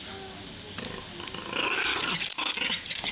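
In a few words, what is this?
dog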